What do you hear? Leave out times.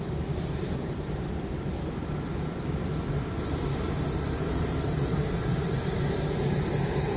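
Jet airliner engines at taxi idle: a steady high whine over a low hum.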